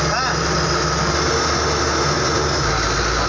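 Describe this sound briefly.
Steady engine and road rumble of a moving bus, heard from inside the cabin, with passengers' voices in the background.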